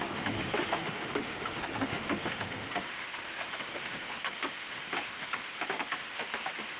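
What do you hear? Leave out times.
Rain pattering steadily on a surface, a dense run of fine drop hits.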